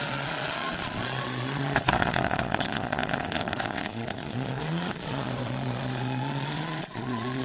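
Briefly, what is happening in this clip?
Rally cars, Subaru Impreza WRX STIs among them, driven hard past the roadside on a gravel stage, their turbocharged flat-four engines revving up and down through gear changes and lifts. The passes are cut together abruptly.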